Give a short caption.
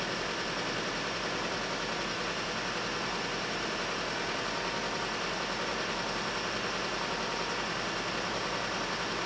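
Steady road-traffic noise with car engines idling.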